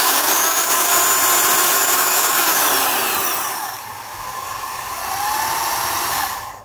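Black & Decker 7150 3/8-inch corded electric drill running on its trigger. The motor winds up to full speed with a high whine, holds for a couple of seconds, then drops back to a lower speed, cuts out briefly near the end and starts again. The variable-speed trigger is worn and barely varies the speed, acting more like a two-speed switch.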